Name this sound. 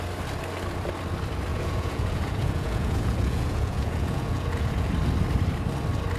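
engine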